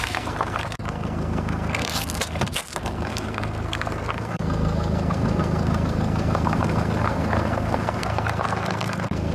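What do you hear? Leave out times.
A car engine idles steadily as the car's tyre rolls slowly over juice cartons and soft cream-filled pastries, crushing them. Several short crackling, bursting crushes sound over the engine's low hum.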